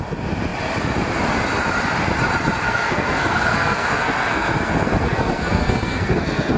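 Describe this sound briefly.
An electric passenger train passing at speed close by: an EP09 locomotive and its intercity coaches.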